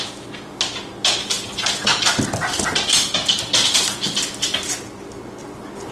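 Yellow Labrador retriever puppy whimpering and yipping in a string of short high cries, which stop about five seconds in.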